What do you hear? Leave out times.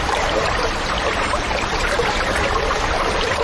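Running water, a steady rushing and trickling noise that holds an even level without surges.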